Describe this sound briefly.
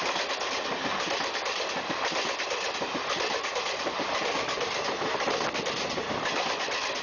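An Indian Railways WAG5 electric locomotive passes close at speed with its horn sounding.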